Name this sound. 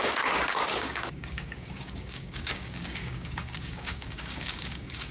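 applause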